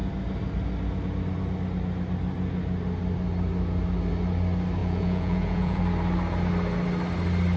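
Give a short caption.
Class 158 diesel multiple unit idling with a low rumble at the platform.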